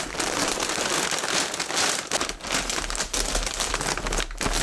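Kraft paper mailer bag crinkling and rustling with dense, irregular crackles as it is handled and folded closed over a packed order.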